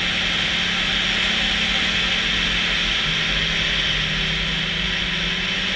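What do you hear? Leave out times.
Snowmobile running along a trail, its engine holding a steady pitch that rises and falls a little with the throttle, over a constant hiss.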